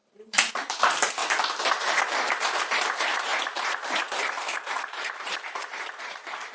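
An audience applauding, a dense patter of many hands clapping that starts about half a second in, holds, then thins out and dies away near the end.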